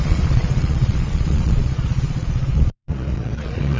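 Motorcycle engine running under way, a rapid low pulsing with a steady hiss over it. The sound cuts out completely for a moment about three seconds in, then the engine resumes.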